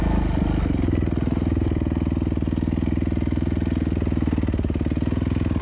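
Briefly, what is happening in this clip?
Single-cylinder 450 four-stroke dirt bike engine running under way, heard from the rider's position, its pitch rising and falling as the throttle is opened and closed.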